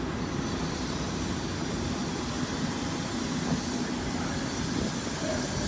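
Fire truck's diesel engine running steadily, a constant low drone.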